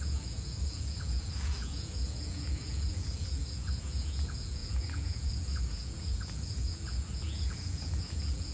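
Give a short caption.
Night insects, crickets, trilling steadily in pulsed high-pitched choruses.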